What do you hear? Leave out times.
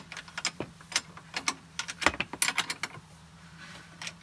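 Steel wrenches clinking against a bolt head, a nut and chain links as a bolt on a chain-link harness mount is tightened, with irregular sharp metal clicks.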